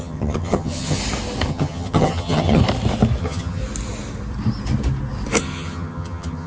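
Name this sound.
screwdriver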